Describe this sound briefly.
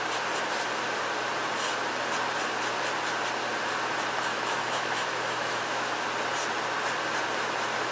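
Graphite pencil scratching on drawing paper in quick runs of short slanted strokes, each stroke a brief light scratch.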